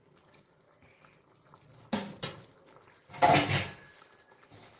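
Metal utensils knocking against a kadai: a sharp clink about two seconds in and a louder clatter about a second later, with a small click near the end.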